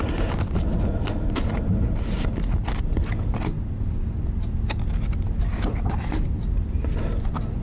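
Hands handling Pokémon trading cards and a foil booster pack: soft rustling and sliding of cards with scattered sharp clicks and snaps, the loudest about one and a half seconds in and again about six and a half seconds in.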